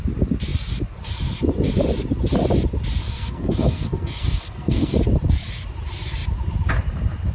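Airless paint sprayer gun hissing in short bursts, about two a second, as paint is sprayed onto a corrugated metal roof. The bursts stop about six seconds in.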